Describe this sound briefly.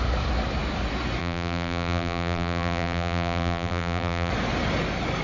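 Class V 65 diesel locomotive's engine running steadily.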